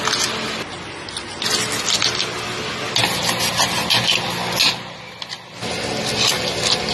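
Steel knife and fork clicking and scraping against a plate while cutting through a cooked beef steak: scattered light clicks, with one sharper click a little past the middle.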